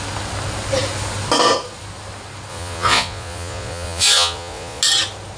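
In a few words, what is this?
wok stirring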